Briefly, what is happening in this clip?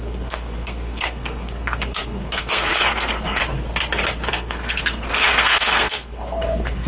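Thin protective plastic film crackling and crinkling as it is peeled off a new computer monitor's screen, with many scattered sharp crackles and a few longer rustles.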